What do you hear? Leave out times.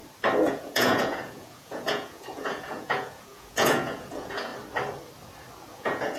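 A string of irregular knocks and bumps, like objects being handled and set down.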